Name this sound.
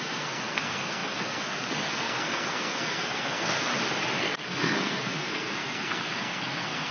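stream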